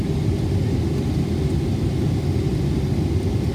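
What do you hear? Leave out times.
Steady low rumble inside the cabin of a Boeing 777-300ER taxiing, with its GE90 engines and rolling gear heard through the fuselage.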